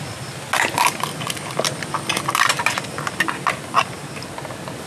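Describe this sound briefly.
River crab being cleaned by hand and with a knife.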